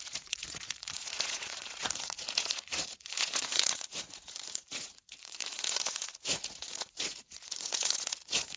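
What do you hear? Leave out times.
Orange slime packed with small clear beads being squeezed, stretched and pulled apart by hand, giving a dense, irregular crunching and crackling.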